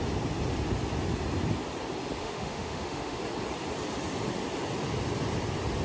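Ocean surf breaking and washing over a rocky shoreline: a steady rush of foaming water, with wind gusting against the microphone underneath.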